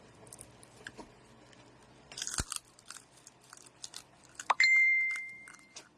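Close-up biting and crunchy chewing of crispy roast pork (lechon), with one loud crunching bite about two and a half seconds in. Near the end a single bright ringing ding sounds and fades over about a second.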